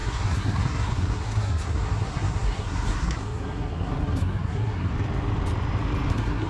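Yamaha motorcycle engine running steadily while riding at low speed, with the rumble of wind and tyres on a rough road over it.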